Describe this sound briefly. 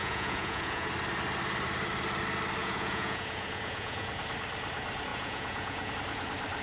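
Tractor engine running steadily.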